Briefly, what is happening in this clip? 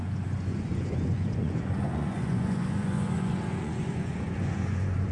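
Wind buffeting the microphone.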